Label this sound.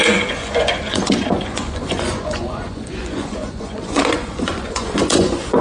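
dog bowl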